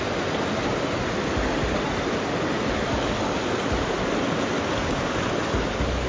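Small mountain stream rushing over boulders in a little cascade: a steady, loud wash of white water. A low rumble comes in near the end.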